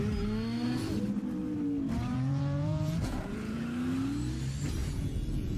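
Car engine revving in repeated rising sweeps, like a car accelerating up through the gears, starting suddenly just after the start.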